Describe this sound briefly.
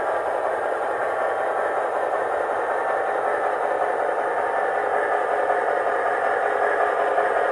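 Soundtraxx Tsunami sound decoder playing an ALCO C-630 diesel engine sound through an HO-scale model locomotive's tiny speaker: a steady, thin engine drone with little bass.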